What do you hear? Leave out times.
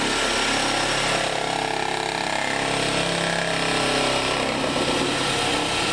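Air-operated hand shear running continuously as it cuts through sheet-steel patch panel, a steady mechanical buzz with a constant thin whine.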